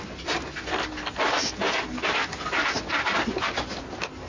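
Steel roller chain links rattling and clinking as the chain end is handled, with scraping from a screwdriver tightening a hose clamp on it. It comes as a string of short, irregular rattles and scrapes, bunched in the middle.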